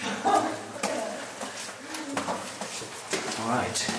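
Indistinct voices talking in a narrow rock tunnel, with a few scattered clicks and scuffs of footsteps on the stone steps.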